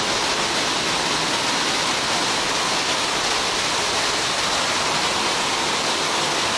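A waterfall pouring down over rockwork: a loud, steady rush of water.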